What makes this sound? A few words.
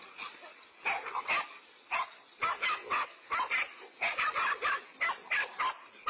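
dog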